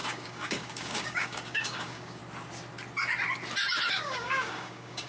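French bulldog puppy whining in high, wavering cries: a few short ones early, then a longer run of falling whines about two and a half to four seconds in.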